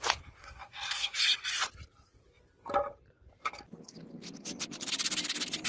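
Sandpaper rubbed back and forth on a styrofoam block in fast, even strokes from about four and a half seconds in. Before that, a knife cutting through styrofoam gives a few scratchy bursts and a couple of sharp knocks.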